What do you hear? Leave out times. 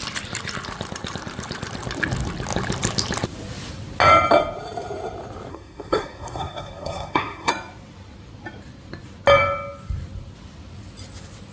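Chunks of raw potato set down in a frying pan with dull thuds.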